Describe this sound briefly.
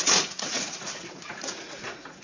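Clear plastic packaging and a fabric window seal rustling and crinkling as they are handled.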